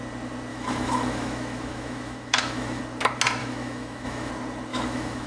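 Small sharp metallic clicks as an Allen wrench and the small parts of a mill's lead screw thrust collar are handled and set down, a cluster of three around the middle, over a steady low hum.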